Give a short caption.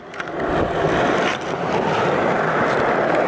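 Skateboard wheels rolling over concrete with a steady rolling noise.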